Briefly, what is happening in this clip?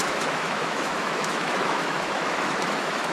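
Steady rushing of a swollen, flooded river's muddy current.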